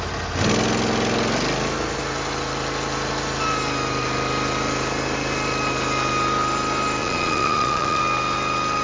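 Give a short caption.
Norwood LumberPro HD36 portable band sawmill.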